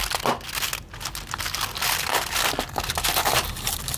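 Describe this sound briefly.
Fingers picking open a cardboard door of a Dairy Milk chocolate advent calendar: card tearing and crinkling, with several sharp crackles and snaps.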